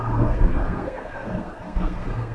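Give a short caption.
Low rumbling ambient drone from the anime film's soundtrack, swelling and fading.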